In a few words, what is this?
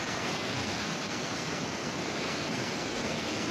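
ocean waves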